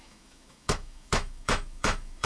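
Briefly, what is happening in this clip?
A small 7-ounce hammer tapping decorative tacks in: three separate taps.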